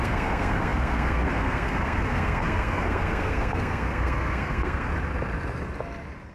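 Outdoor city street noise: a steady low rumble of traffic with wind buffeting the microphone. A few brief high tones sound in the middle, and the sound fades out near the end.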